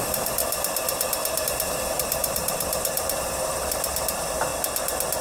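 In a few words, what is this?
lantern igniter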